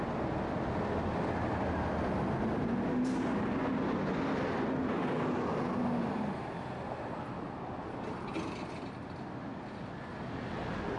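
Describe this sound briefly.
City street traffic: buses, cars and trucks passing with engines running.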